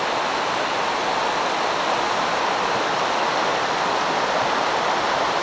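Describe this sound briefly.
Steady rushing of a shallow mountain stream over rocks and gravel.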